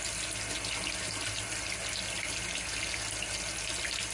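Bathroom sink faucet running steadily, its stream pouring into a rubber chicken toy's open beak and splashing into the sink.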